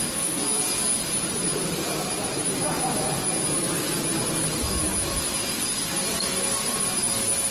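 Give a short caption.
Steady rushing noise with a thin, high, steady whine, under faint indistinct voices.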